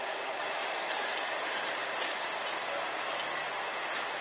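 V/Line N class diesel-electric locomotive, with its EMD V12 two-stroke engine, moving slowly along the track as it runs around its train: a steady engine and rail noise with a few scattered clicks.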